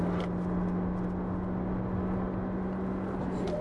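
Toyota Vitz hatchback's engine at speed on a circuit, heard from inside the cabin: one steady engine note over tyre and road noise, held until the note breaks off near the end.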